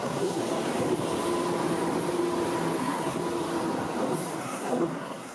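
Seibu 4000-series '52 Seats of Happiness' train passing close by: a steady loud rumble of wheels on rail with a faint steady whine running through it. About four and a half seconds in there is a brief swoop in pitch, and then the sound drops away.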